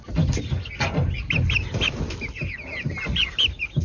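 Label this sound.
chicken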